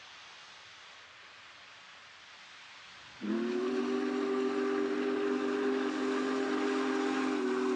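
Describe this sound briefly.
Union Pacific Big Boy 4014's steam whistle sounding a chord in two long blasts, one short and one long: the grade-crossing signal. A steady hiss comes before it.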